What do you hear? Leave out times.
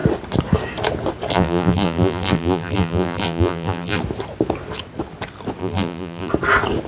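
Close-miked eating: a man chewing and slurping stir-fried hakka noodles, with irregular sharp clicks of a metal fork against the plate.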